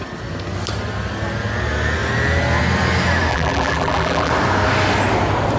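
A passing motor vehicle's low engine rumble, growing louder over the first few seconds and then holding steady, with a faint rising whine above it.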